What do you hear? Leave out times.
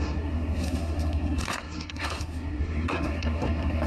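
A few sharp clicks and knocks of a rubber radiator hose and its metal retaining clip being worked off a plastic coolant fitting on a BMW E46 engine.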